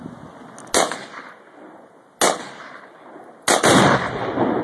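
Three single AK-47 rifle shots about a second and a half apart. The third is followed at once by a heavier blast with a long rumbling tail: the 1 lb Tannerite target detonating when hit.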